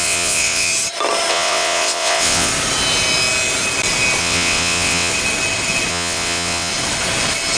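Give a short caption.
Hitachi combination woodworking machine cutting old weathered boards, first ripping on its table saw and later on its jointer: a steady motor whine under a continuous noisy cutting sound. The sound changes abruptly a few times as one cut gives way to the next.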